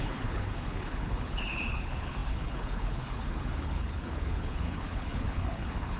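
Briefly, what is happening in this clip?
City street traffic: the steady rumble of passing cars and buses.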